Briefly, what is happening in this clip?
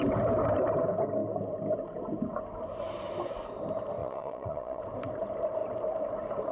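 Scuba diver breathing through a regulator underwater.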